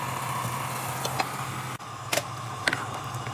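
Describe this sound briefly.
Pot of diced potatoes at a rolling boil, bubbling under a steady low hum, with a slotted spoon scooping through the water.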